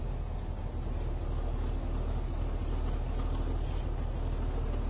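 Old cable-operated shovel's engine running steadily under load, a deep even drone.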